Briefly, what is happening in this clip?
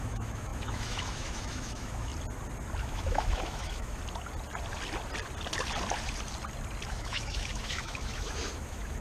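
River water splashing and trickling around the angler's hands as a hooked fish is handled at the surface, over the steady flow of the river.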